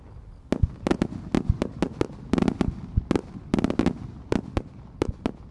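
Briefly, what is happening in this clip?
Fireworks display.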